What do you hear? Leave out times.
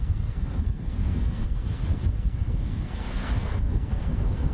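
Wind buffeting the microphone with a heavy low rumble.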